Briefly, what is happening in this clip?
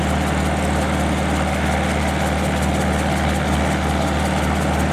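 Schweizer 300C light helicopter running steadily on the ground, its four-cylinder Lycoming piston engine at idle.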